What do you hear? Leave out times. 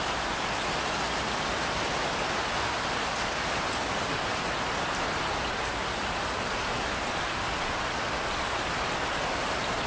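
Steady rain falling.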